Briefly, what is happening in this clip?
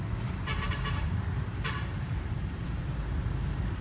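Steady low rumble of a boat under way on the river.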